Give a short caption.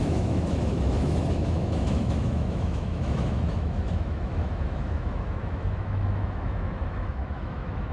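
New York City subway train running past close by on elevated bridge tracks.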